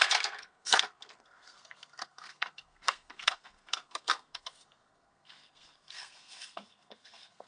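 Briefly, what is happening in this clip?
Camping gear being handled at a vehicle's open rear hatch.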